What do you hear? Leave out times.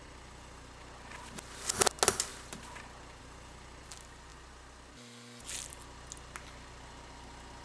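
Car tyre rolling over mesh squeeze balls filled with water beads: irregular sharp cracks and pops as the balls burst and the beads are crushed, over a steady low engine hum.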